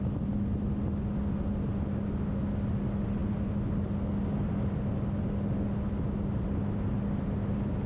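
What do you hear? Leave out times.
A Sea-Doo RXP-X 300's supercharged three-cylinder Rotax engine on a wide-open-throttle top-speed run.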